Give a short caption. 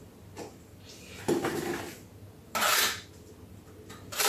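Repeated scraping strokes of a steel plastering trowel spreading and dragging bonding plaster across a patched brick wall, with scoops of plaster from a plastic bucket.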